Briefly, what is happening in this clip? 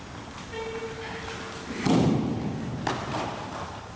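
Aikido breakfalls: training partners being thrown and slamming down onto the tatami mats, a series of heavy thumps that echo through a large hall.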